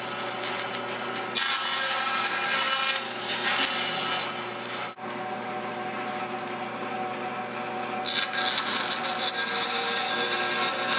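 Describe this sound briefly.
Band saw running with a steady hum, slicing thin pieces off a wood strip in a crosscut sled.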